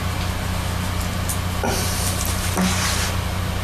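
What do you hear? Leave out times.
A steady low hum, with a few light taps and clicks as a small clay-modelling tool is handled and set down on a desk.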